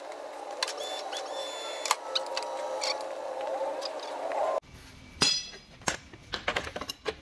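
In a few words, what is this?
impact wrench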